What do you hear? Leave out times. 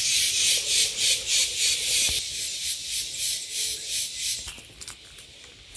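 A few faint clicks and rustles over near silence.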